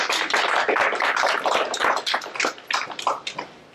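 A small audience applauding, with individual hand claps distinct. The applause thins out and dies away near the end.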